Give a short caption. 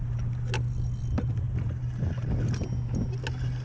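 Jet ski engine idling with a steady low hum while the craft drifts, with a few scattered sharp clicks over it.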